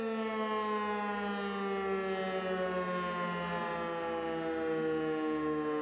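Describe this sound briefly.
E57 electric rotary siren sounding a fire-brigade call-out alarm. Its tone falls as the rotor winds down.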